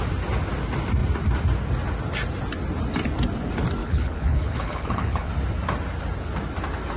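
Handling noise from a handheld camera moving about a car interior: a low rumble with two thumps about a second in and a few scattered clicks and knocks.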